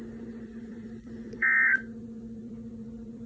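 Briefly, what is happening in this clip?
RadioShack NOAA weather radio giving a steady low hum from its speaker.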